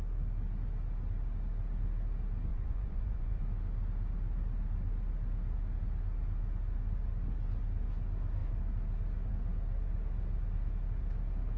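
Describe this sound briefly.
Steady low rumble with a hiss over it, unchanging throughout.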